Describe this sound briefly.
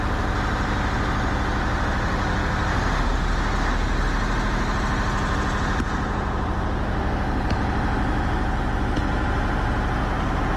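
Heavy engine of a truck-mounted crane, running steadily.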